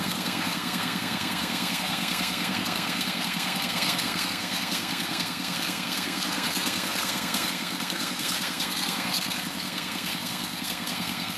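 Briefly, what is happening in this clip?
Stationary diesel engine driving an organic fertilizer grinding machine, running steadily throughout.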